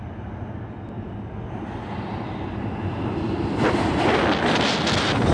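R160 subway train approaching through the tunnel and pulling into the station, its rumble growing steadily louder, with a rush of rail clatter and wheel noise from about three seconds in as the lead car reaches the platform.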